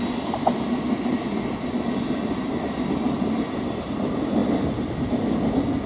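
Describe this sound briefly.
Thameslink Class 700 Desiro City electric trains running on the rails: a steady rumble with a faint high whine, as one unit pulls away and another approaches.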